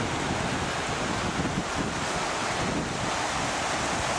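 A creek rushing steadily over rocks, with wind buffeting the microphone in uneven low rumbles.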